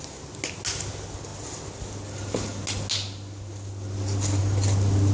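Five sharp hand claps: two about half a second in, then three in quick succession near the middle. After them a steady low hum rises and holds.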